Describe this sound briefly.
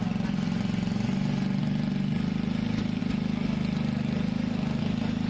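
Jawa motorcycle's single-cylinder engine idling with a steady, pulsing exhaust note from the peashooter silencer.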